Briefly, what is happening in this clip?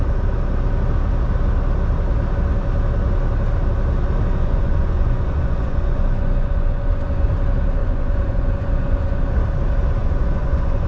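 Semi truck's diesel engine and road noise at a steady speed: an even, low drone with a steady whine above it and no changes in pace.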